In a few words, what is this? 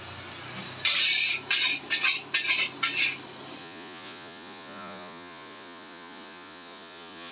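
spatula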